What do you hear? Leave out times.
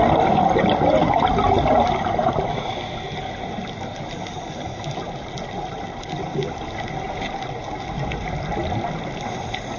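Underwater sound heard through a camera housing.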